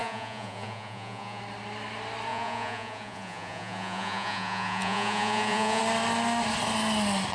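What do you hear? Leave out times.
A hill-climb car's engine revving hard up the course.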